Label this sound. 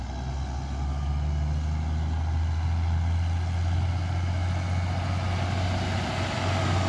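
tractor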